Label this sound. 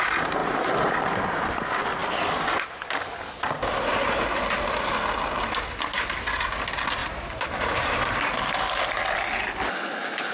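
skateboard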